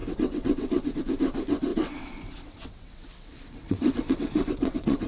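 Cobbler's file rasping across the inner edge of a leather shoe rand in quick short strokes, roughing the leather so the glue will grip. The filing stops for a moment near the middle, then starts again.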